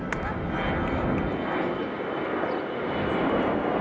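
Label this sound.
aircraft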